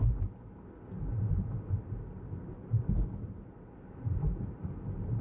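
Cabin sound of a Lexus RX350 on 20-inch wheels driving over a rough, rocky road: low rumble with irregular thuds from the tyres and suspension as it takes the bumps, and a few faint clicks.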